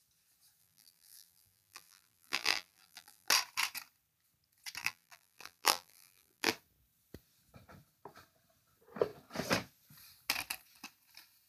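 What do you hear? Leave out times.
Plastic DVD cases handled and rustled.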